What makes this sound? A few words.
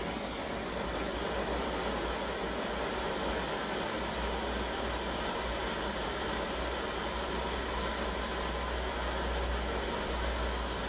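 blowtorch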